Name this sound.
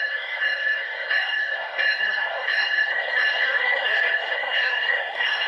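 train bell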